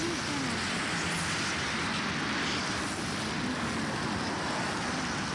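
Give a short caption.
Steady hiss of rain and wet road traffic on a city street, with a voice faintly audible beneath it.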